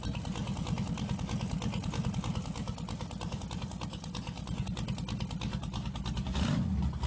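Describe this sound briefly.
Rat rod pickup truck's engine idling with a steady, fast pulsing exhaust.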